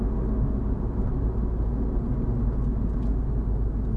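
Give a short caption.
Subaru WRX STI's turbocharged 2.5-litre flat-four, in SI-Drive Sport mode, pulling at full throttle from a standstill through a 0–60 mph run, heard from inside the cabin. The engine note rises again and again as it climbs through the gears, with short breaks at the upshifts.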